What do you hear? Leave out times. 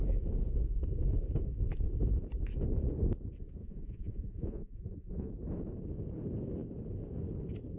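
Wind buffeting the camera microphone.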